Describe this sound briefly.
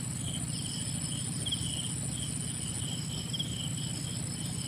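Insects chirping in a steady, even rhythm over a constant high-pitched insect drone.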